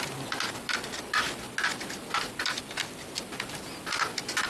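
Small screwdriver clicking against laptop heatsink mounting screws as they are tightened half a turn at a time: a string of light, irregular clicks, a few each second.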